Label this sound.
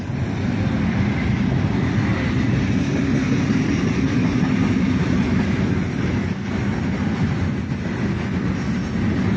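freight train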